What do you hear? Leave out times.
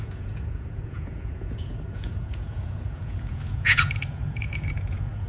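Pet cockatiels making light scattered clicks and taps over a low steady hum.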